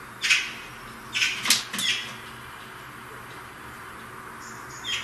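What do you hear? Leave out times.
A Eurasian blackbird shifting and hopping on a feeding tray.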